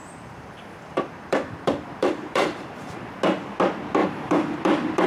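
Hammer knocking a wooden 1x12 shelf board into a tight router-cut dado, about three blows a second: five blows starting about a second in, a short pause, then another steady run of blows.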